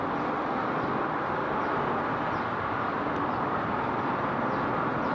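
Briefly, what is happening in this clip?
Nepal Airlines Airbus A320's jet engines running at takeoff power as the airliner accelerates down the runway, a steady even rushing noise.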